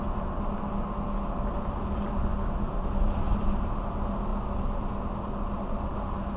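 Mercedes-Benz Citaro C2 city bus engine running steadily: a constant low rumble with a steady drone, no sharp changes.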